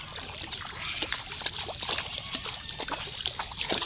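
Shallow water splashing and dripping in quick, irregular splashes, stirred by wading feet and by a snakehead fish held up on a pronged fishing spear.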